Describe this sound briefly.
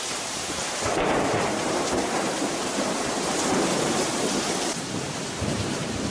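Heavy rain falling steadily during a thunderstorm.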